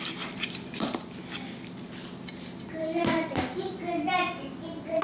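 A kitchen knife cutting through a baked, cheese-topped pasticho (Venezuelan lasagna), its blade knocking against the baking pan in four sharp clicks. A faint voice can be heard in the background about midway.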